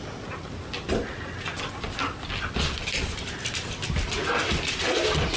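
Excited dog whining and whimpering for a toy, with scattered light taps and clicks around it; the loudest whine comes about four and a half seconds in.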